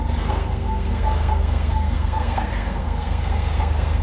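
Steady low hum of the cruise boat's engine, heard from inside the cabin, while a striped roller blind is pulled up.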